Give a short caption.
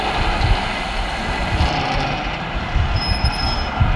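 Express train on an electrified main line running away into the distance: a steady rumble and rail noise that slowly fades.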